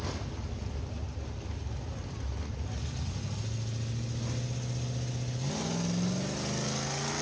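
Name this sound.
car engine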